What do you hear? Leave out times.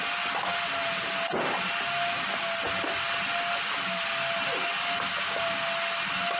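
A few sharp clicks and knocks of parts and tools being handled in a diesel engine bay.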